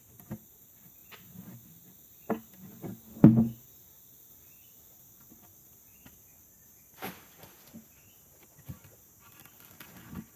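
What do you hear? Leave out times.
Scattered knocks and scrapes of a wooden plank on a sawn ulin (Borneo ironwood) log as sawdust is pushed off it.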